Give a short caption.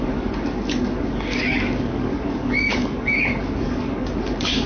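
Close-miked eating sounds: chewing and wet lip smacks, with fingers mixing rice on a steel plate. There are many short clicks and smacks, irregularly spaced, over a steady low hum.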